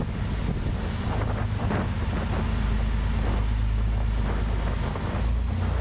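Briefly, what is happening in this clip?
A boat's engine running steadily under way, heard on board, over wind and water noise.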